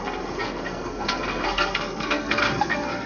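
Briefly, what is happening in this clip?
Dense clicking and rattling: many small sharp knocks close together.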